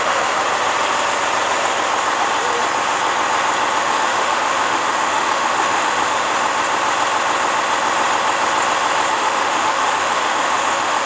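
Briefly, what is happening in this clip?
Volvo 880 semi truck's diesel engine idling steadily.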